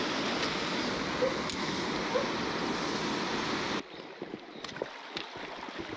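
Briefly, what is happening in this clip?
A mountain stream pouring over a small cascade: a steady rush of water.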